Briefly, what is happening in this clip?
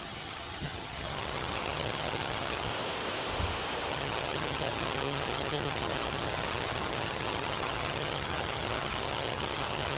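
Steady rush of a waterfall heard through the forest.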